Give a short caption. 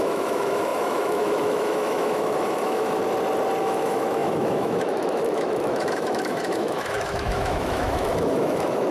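Razor E300 electric scooter's motor, run on 48 volts through a 500-watt controller, whining under acceleration.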